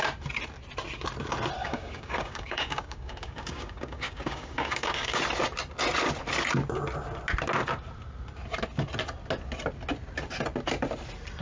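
A Funko Pop cardboard window box being opened and its clear plastic clamshell insert handled and pulled apart: a run of crackles, clicks and scrapes, busiest about four and a half to six and a half seconds in.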